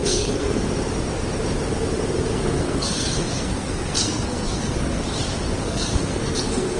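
Short, soft splashes of muddy paddy water, half a dozen irregular ones, as rice seedlings are pushed into the flooded field by hand, over a steady high thin whine.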